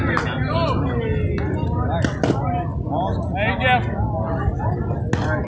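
Indistinct voices of people talking and calling out across a ballfield, with a sharp smack a little under two and a half seconds in and a weaker one near the end.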